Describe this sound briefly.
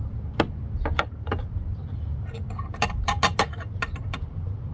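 Metal fork clinking and tapping against a small glass dish and a plate while eating: a few single clicks.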